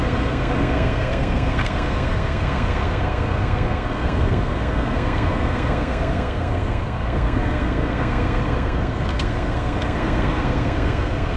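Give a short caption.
Motorcycle engine running steadily while riding along a dirt road, its pitch shifting a little with the throttle, over a constant low rumble.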